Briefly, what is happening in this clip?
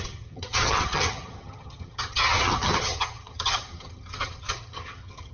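Packaging being handled and opened.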